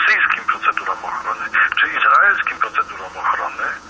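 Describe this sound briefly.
Speech only: continuous talk with a thin, tinny sound.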